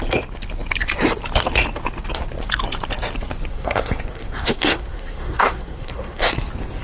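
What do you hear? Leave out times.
A person chewing and biting into seafood close to the microphone, with irregular sharp crunches and clicks.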